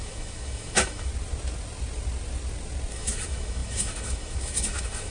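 Kitchen knife slicing a tomato on a thick wooden chopping block: one sharp tap of the blade on the board about a second in, then three short slicing sounds in the second half, over a low steady hum.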